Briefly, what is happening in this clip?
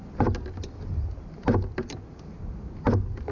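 Small boat on a pond being worked.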